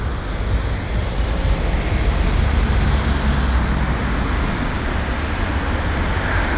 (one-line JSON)
{"title": "Schwanthalerstraße, 慕尼黑 Germany - walking in the Street", "date": "2014-05-11 00:22:00", "description": "walking in the Street.traffic sound", "latitude": "48.14", "longitude": "11.55", "altitude": "525", "timezone": "Europe/Berlin"}